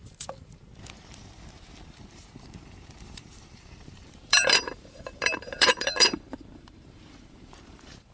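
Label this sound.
pouring water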